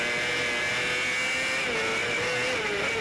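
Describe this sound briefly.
Cross kart engine racing hard, heard from onboard, its revs climbing and falling through the gears and corners.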